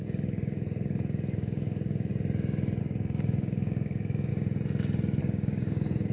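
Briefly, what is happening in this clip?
A small engine running steadily at one speed, a constant low drone that does not rise or fall.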